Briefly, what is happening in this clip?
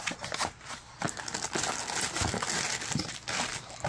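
Cardboard packaging box being opened by hand: scattered scrapes and clicks of the lid and flaps.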